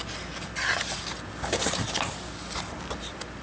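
Paper pages of a board-game rulebook being handled and turned: a few brief rustles, with a quick cluster of rustles and a sharp tick about one and a half seconds in.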